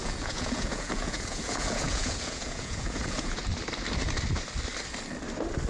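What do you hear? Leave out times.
Radon Slide Trail 10.0 mountain bike riding fast over a dirt trail covered in dry leaves: the tyres crackle through the leaves, with many small clicks and knocks from the bike over bumps and a constant low rumble.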